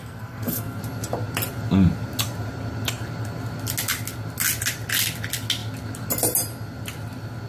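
Snow crab legs being broken and picked at: scattered sharp cracks and clicks of shell, thickest between about four and six and a half seconds in.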